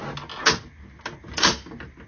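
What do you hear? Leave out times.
Plastic back cover of a Dell OptiPlex 7440 all-in-one being pulled off by hand: irregular sharp clicks and snaps of its retaining clips coming loose, with handling noise between them. The clips are hard to release.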